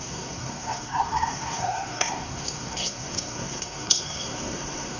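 Wooden spatula and metal fork scraping and clinking against a steel wok while tossing rice noodles, with several sharp clinks in the second half. A few short pitched calls sound about a second in.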